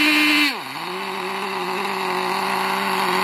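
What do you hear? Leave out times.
Small two-stroke nitro model engine running fast with no propeller, a high buzzing note whose revs dip and climb back again and again while it is adjusted by hand.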